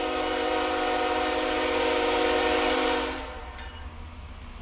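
Lead BNSF GE ES44DC diesel locomotive's air horn sounding one long blast of several notes at once, cutting off about three seconds in. The locomotives' steady low rumble continues underneath as the train approaches.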